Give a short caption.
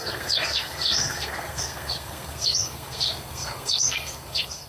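Small birds chirping in quick runs of short, high calls.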